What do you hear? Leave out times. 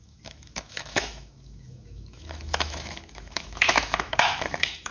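Desktop aquarium's small pump trickling water from its faucet spout into the tank. Later comes a stretch of crinkling and clicking plastic blister packaging being handled.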